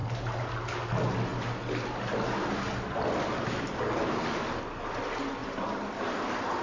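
Footsteps wading and splashing through shallow water, a steady churn of sloshing that breaks off near the end.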